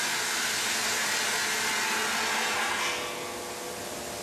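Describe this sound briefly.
Large circular saw blade of a bridge-type stone block cutting machine grinding through a stone block under a water spray: a steady loud hiss with a faint steady hum.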